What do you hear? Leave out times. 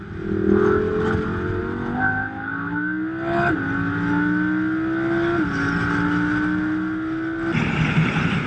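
Audi R8 prototype's V10 engine accelerating hard through the gears, its pitch climbing and dropping sharply at each upshift, with an easing off and downshifts in between.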